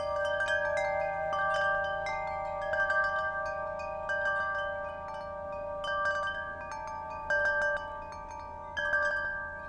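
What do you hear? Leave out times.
Hanging metal tube wind chimes ringing, the tubes struck at irregular moments by the wooden striker so that their long, clear tones overlap.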